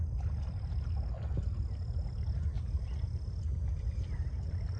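Outdoor field ambience: wind rumbling on the microphone, with a high, thin call repeating in notes of about a second each with short gaps, and faint scattered chirps.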